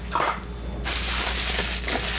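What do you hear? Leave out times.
Bubble wrap and plastic packaging crinkling and crackling as hands unwrap it, with many small clicks.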